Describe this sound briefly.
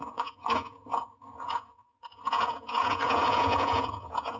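A common myna moving about inside a wooden nest box, its feet and the dry grass nesting material scraping and rustling against the wood. The sound comes in two bouts of scrabbling with a few sharp taps between them.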